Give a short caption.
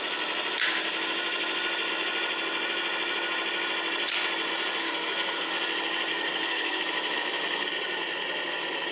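A radio-controlled 1/14 scale model bulldozer running, with the ESS-Dual sound kit playing a diesel engine sound through its small speakers over the whine of the electric track drive.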